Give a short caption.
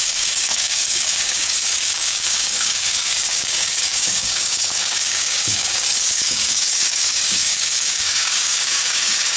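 Burger buns toasting in fat in a frying pan beside a cheese-topped patty, a steady frying sizzle, with a few light knocks of a spatula against the pan.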